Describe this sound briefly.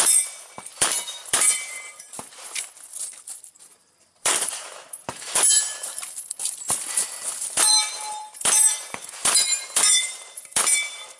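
CZ Shadow 2 pistol firing quick strings of shots, with steel targets ringing after some hits.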